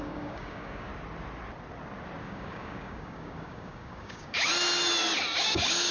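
Cordless drill driving screws through sealant into a roof vent flange: its motor whines at a steady pitch in two runs of about a second each, starting about four and a half seconds in, with a short dip between them. Before that there is only a faint steady hiss.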